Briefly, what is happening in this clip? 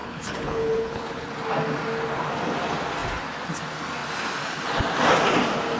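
Caterpillar excavator demolishing a building.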